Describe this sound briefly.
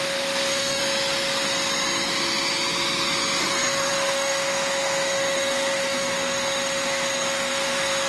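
Bagless upright vacuum cleaner running steadily with a constant motor whine as it is pushed over carpet.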